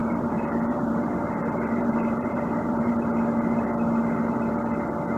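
Steady background hum with a constant low tone, unchanging throughout.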